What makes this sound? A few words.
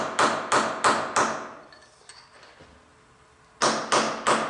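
hammer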